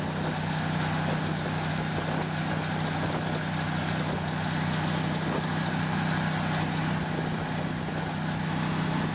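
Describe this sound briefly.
A motor vehicle's engine running at a steady speed while travelling: an unbroken low hum that holds the same pitch throughout.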